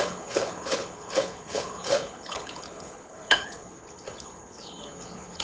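A metal ladle clinks against a ceramic bowl of blood about seven times in quick succession, roughly three a second, as the blood is stirred and scooped. Two more single sharp knocks follow later.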